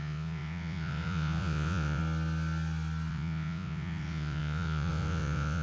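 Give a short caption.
Small engine of a mini dirt bike running under steady throttle as it circles on grass.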